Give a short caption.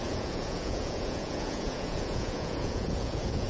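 Fast-flowing river water rushing and churning over rapids, a steady roar of water, with wind buffeting the microphone.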